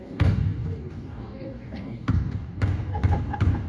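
A basketball bounced on a hardwood gym floor several times: one loud bounce about half a second in, then a quicker run of four bounces near the end, typical of a shooter dribbling before a free throw. The bounces ring on in the gym's echo under low voices.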